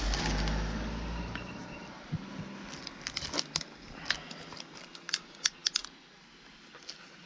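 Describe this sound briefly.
Plastic bag crinkling, with sharp clicks and rustles as it is handled by hand.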